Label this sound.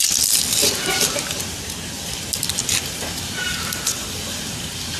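onion skin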